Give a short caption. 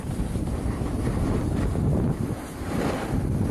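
Wind buffeting the microphone while skiing downhill.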